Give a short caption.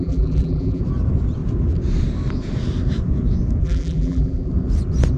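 A hand patting and rubbing a tabby cat's back near the base of its tail: soft fur rustling and scratchy strokes close to the microphone. A steady low rumble runs underneath.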